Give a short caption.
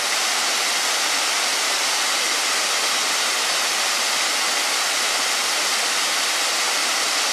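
Small waterfall of several thin streams falling down a rock face into a shallow pool: a steady, even rush of falling and splashing water.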